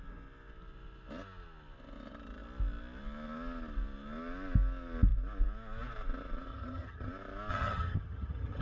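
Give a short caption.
A 150cc dirt bike engine being ridden hard, revving up and easing off again and again as the rider works the throttle over rough track, with scattered knocks and clatter from the bike over bumps.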